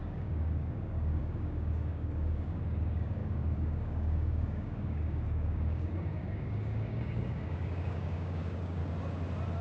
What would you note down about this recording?
The mototors of the ferryboats humming, the waves, and the clock strikes half past one.